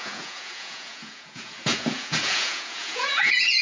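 A toddler's high-pitched excited squeal near the end, loud and rising, after a couple of soft knocks a little past halfway.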